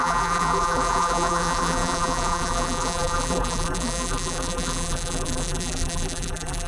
Recording of a Panasonic NV-J30HQ VCR.
pack, recording, vcr, vhs, cassette, retro, tape, loop